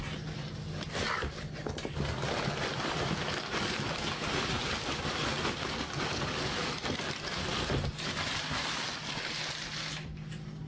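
Packaging being torn open and crumpled: dense crinkling and crackling of plastic and cardboard, easing off near the end.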